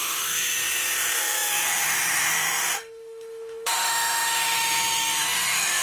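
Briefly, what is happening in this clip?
Pneumatic air hammer buzzing as it drives a copper ground rod into the ground, running in long bursts with its pitch drifting up and down.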